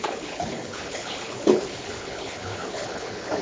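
Metal ladle and spoon clinking and scraping against a steel pot of sambal, a few sharp clinks with the loudest about one and a half seconds in, over a steady background hiss.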